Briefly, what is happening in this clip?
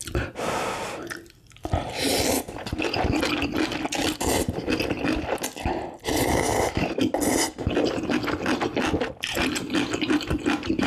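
Close-up chewing of a mouthful of gimbap and spicy ramyun noodles: a steady run of crunching, wet chewing sounds that stops briefly a few times.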